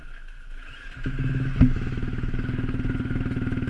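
Dirt bike engine idling with a steady, rapid putter that grows louder about a second in. A single sharp click comes shortly after.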